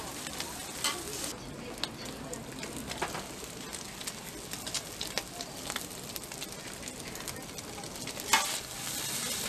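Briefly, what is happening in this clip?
Pork intestines sizzling on a hot flat-top griddle while two slotted metal spatulas scrape and clack against the griddle, stirring and tossing them.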